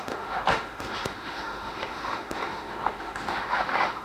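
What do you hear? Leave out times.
A cardboard headset box being handled and opened by hand.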